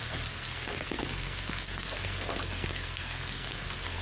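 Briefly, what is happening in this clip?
Steady rain falling: an even hiss dotted with many sharp, irregular drop ticks, over a faint low rumble.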